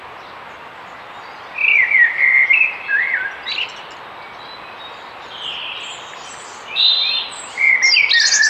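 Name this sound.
songbird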